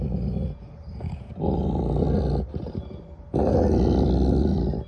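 English Mastiff growling: three low, rumbling growls about a second each, the last the loudest. It is a resource-guarding warning over a deer leg, the dog's way of saying 'this is mine right now'.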